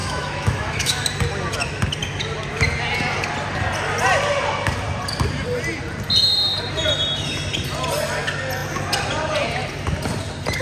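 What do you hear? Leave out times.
Basketball being dribbled and bounced on a hardwood gym floor during live play, mixed with players and spectators calling out in a large, echoing gym, over a steady low hum.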